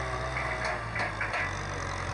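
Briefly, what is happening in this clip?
Kubota M6040 SU tractor's four-cylinder diesel engine running steadily under load as it pulls a disc plough through dry field soil.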